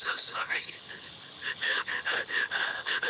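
A crying woman's rapid, shaky breathing close to the microphone: a few quick breaths at first, a short pause, then a fast run of short, gasping breaths.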